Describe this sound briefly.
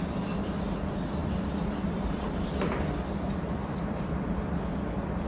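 Small dog whining at a closed door.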